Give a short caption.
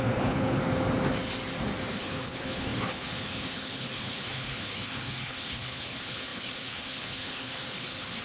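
Kitamura Mycenter automatic pallet changer shuttling its two pallets, with a steady mechanical hum.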